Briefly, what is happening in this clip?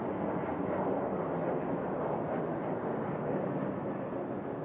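Boeing 737 airliner's twin jet engines at climb-out thrust.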